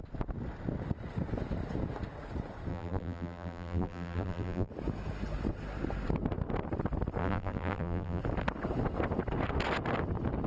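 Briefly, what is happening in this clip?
Wind buffeting the microphone of a camera mounted outside a Jeep Wrangler JK diesel as it drives a rough desert track, with the engine and tyres running underneath in a steady noise.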